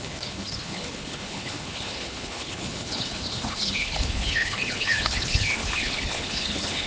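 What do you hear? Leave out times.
Small birds chirping on and off throughout, over open-air background noise.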